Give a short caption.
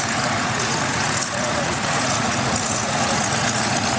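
Several Supermarine Spitfires taxiing, their V12 piston engines running steadily at low power.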